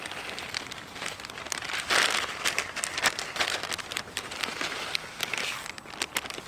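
Wood fire crackling and popping in a small folding metal hobo stove. A plastic bag crinkles now and then as dried noodles and vegetables are shaken out of it.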